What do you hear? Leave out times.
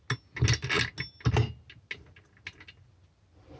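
Metal tools and parts clicking and knocking during hand work on a moped.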